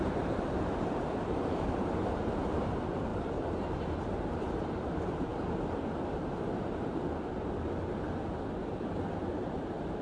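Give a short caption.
Rubber-tyred Montreal Metro train running through a tunnel, heard from inside the car.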